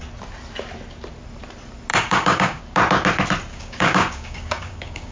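Light, rapid tapping in three short bursts: a clear acrylic stamp block being dabbed onto an ink pad to ink the stamp, then pressed onto card.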